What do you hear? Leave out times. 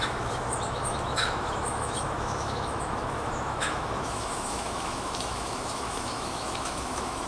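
Birds calling over a steady outdoor background hiss: a handful of short harsh calls scattered through, and a few faint high-pitched chirps.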